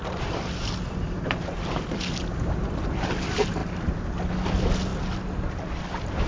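Wind buffeting the microphone as a steady low rumble, over water lapping and slapping against the boat's hull, with a few short splashy hisses.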